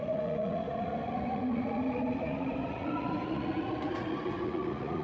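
Seoul Subway Line 3 first-batch train pulling out of the station, its traction motors giving a whine of several tones that rises steadily in pitch as it accelerates. A few sharp clicks come from about four seconds in.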